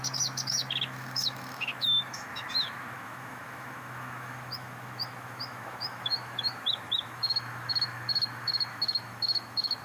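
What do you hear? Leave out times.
Male bluethroat singing.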